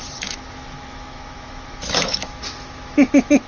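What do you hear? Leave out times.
Cat batting rubber toy spiders around on a plastic tray.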